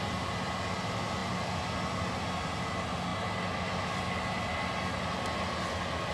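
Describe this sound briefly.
A steady machine drone with a constant high whine running through it, unchanging throughout.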